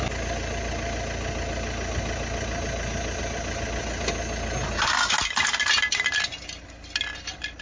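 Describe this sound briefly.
A car's engine runs slowly while its tyre rolls over a plastic toy helicopter, which cracks and crunches loudly as it breaks.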